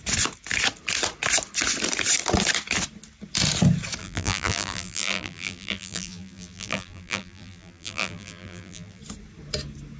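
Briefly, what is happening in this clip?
Tarot cards being shuffled and handled.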